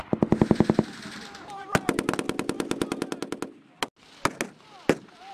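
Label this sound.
machine gun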